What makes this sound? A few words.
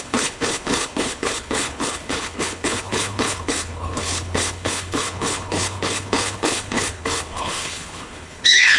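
paintbrush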